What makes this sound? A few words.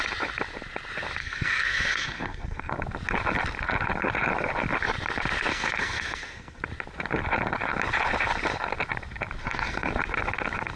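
skis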